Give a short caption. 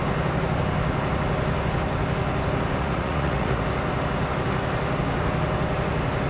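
Steady drone of a truck's engine and road noise heard from inside the cab while driving, with an even low hum throughout.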